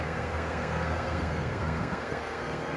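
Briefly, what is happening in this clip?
Kubota M9000 tractor's diesel engine running steadily.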